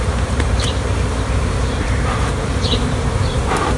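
Honey bees buzzing steadily around an open hive, with single bees now and then flying close past. A short puff from a bee smoker's bellows comes near the end.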